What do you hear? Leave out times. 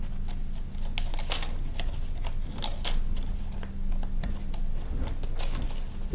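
Irregular light clicks and plastic rustling of flat ribbon cables being wiggled and slid out of their connectors on a TV's LED driver board by gloved hands, over a faint steady low hum.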